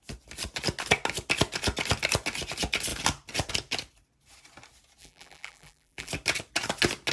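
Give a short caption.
A tarot deck being shuffled by hand.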